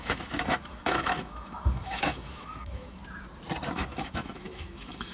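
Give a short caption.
Hands handling a plastic model house kit, its taped-on mylar stencil and a paint sponge: irregular soft taps and clicks.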